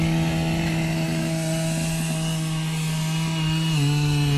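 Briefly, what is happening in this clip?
Two-stroke chainsaw running at high revs as it carves wood.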